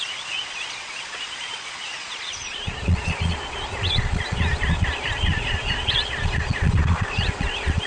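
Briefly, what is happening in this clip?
Several birds chirping and whistling.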